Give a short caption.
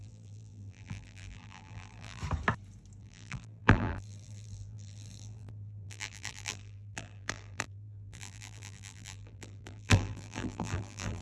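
Kitchen food-prep handling on a wooden cutting board.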